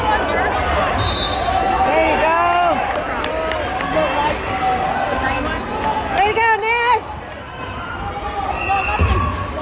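Several voices of spectators and coaches shouting and calling out during a youth wrestling bout, with a few short knocks.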